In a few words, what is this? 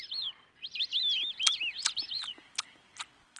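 songbird, bear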